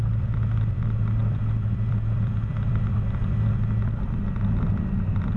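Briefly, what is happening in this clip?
Challenger II ultralight aircraft's engine and propeller running steadily as the aircraft rolls along the runway.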